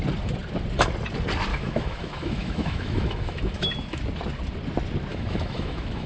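Steady low rumble of a small fishing boat at sea, with wind and water noise on the camera microphone. A few sharp clicks come about half a second in, and a brief high tone sounds about three and a half seconds in.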